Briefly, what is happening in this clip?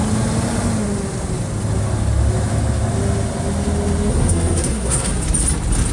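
Car engine and road noise heard inside the cabin while driving in town.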